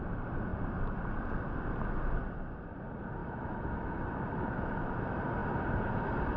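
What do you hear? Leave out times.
Whitewater rapid rushing and splashing around a kayak as it rides through a wave train.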